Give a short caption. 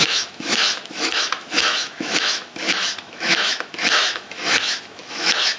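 A kitchen knife slicing peeled raw potato into thin rounds on a plastic cutting board.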